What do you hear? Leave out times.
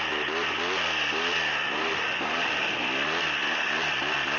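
Turbocharged Arctic Cat M1100 snowmobile engine.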